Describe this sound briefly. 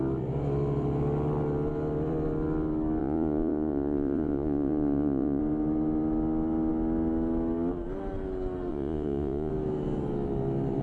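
Small mini motorcycle engine running hard at high revs, heard from on board during a race. Its pitch holds.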